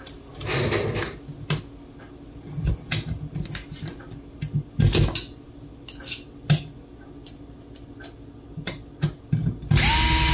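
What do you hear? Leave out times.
Scattered light clicks and rustles of wires and plastic parts being handled.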